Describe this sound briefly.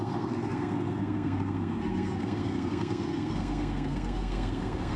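Dodge Charger's V8 engine running steadily as the car pulls away at low speed.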